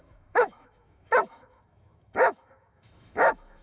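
German Shepherd barking on the "speak" command: four single barks about a second apart, each dropping in pitch.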